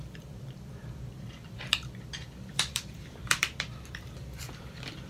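Eating sounds: chewing, with scattered sharp clicks of forks against a foil pan and teeth, over a steady low hum.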